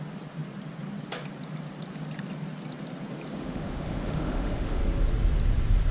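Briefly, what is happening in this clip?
Water poured from a kettle into a drip coffee bag in a mug.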